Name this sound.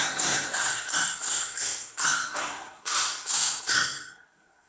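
tapping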